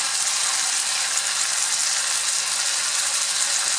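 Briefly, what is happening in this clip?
Chopped tomatoes and onions sizzling steadily as they sauté in a nonstick skillet over medium heat.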